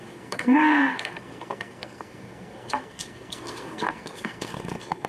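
A brief voice sound about a second in, then faint scattered clicks and taps.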